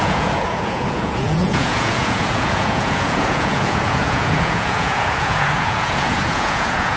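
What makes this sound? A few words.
car engine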